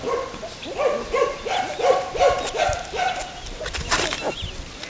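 Four-week-old puppy whimpering in a string of short, rising-and-falling cries, about two a second, with a sharper yelp near the end.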